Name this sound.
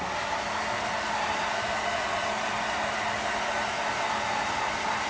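hair dryer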